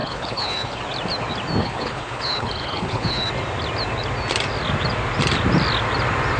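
Small birds singing in short, repeated chirps, while the low rumble of a Class 66 diesel locomotive's two-stroke V12 engine builds faintly in the second half as the train approaches. Two brief clicks come near the end.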